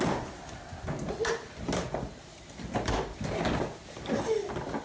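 Plastic ride-on toy clattering on a tile floor as a toddler scoots it along, with a series of irregular sharp knocks and rattles.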